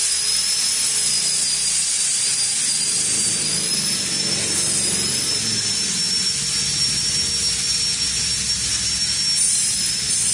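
TIG welder running on stainless steel with filler rod fed in: a steady high-pitched whine over a constant hiss, with a low hum underneath.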